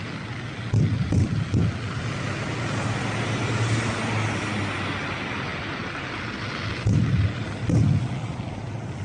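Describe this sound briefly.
Fireworks display: aerial shells bursting in irregular bangs, often several in quick succession, over a steady background noise.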